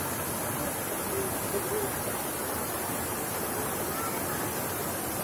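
Steady rush of a waterfall and its stream cascading over boulders, a constant even roar of falling water.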